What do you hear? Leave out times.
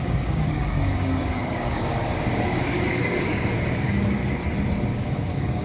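Iarnród Éireann 22000 Class diesel railcar running in along the platform.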